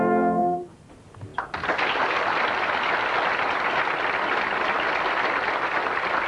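A brass band's final held chord stops about half a second in. After a short gap, a few claps start and quickly swell into steady audience applause.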